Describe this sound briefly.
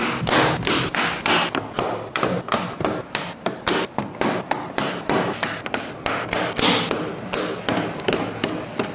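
LEGO bricks and plates being pressed onto studs and handled: a constant stream of small, sharp plastic clicks and taps.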